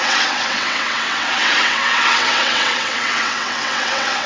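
BMW M54 straight-six crankshaft being turned over slowly by hand from the front crank bolt: a soft swishing that swells and fades in slow waves, with no clicks or knocks, as the rebuilt engine's rotating assembly and new oil pump turn freely without binding. A steady low hum runs underneath.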